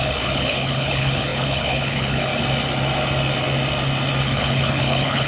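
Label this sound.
tractor engine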